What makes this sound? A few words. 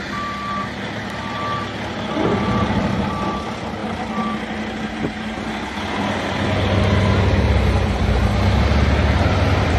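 truck engine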